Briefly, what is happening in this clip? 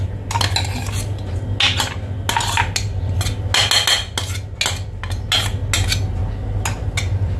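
Steel spoons clinking and scraping against a stainless steel tumbler and a metal kadai as roasted semolina is scraped out of the tumbler and stirred, in irregular clicks and scrapes. A steady low hum runs underneath.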